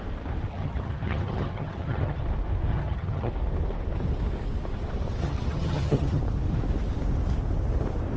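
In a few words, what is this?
wind noise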